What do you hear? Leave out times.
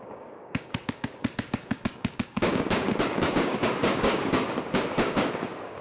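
Fireworks cake, a 250-shot fan battery of 1-inch to 1.25-inch shells, firing rapid volleys of shots with bursts overhead.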